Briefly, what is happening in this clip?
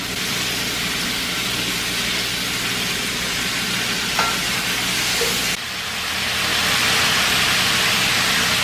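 Chopped vegetables and meat sizzling steadily in a hot cast iron skillet.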